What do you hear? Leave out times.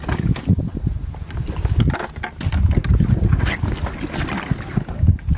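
Wind buffeting the microphone in an uneven, gusty rumble, with scraping and tearing sounds as a knife cuts and hands pull the hide off a hanging beef carcass.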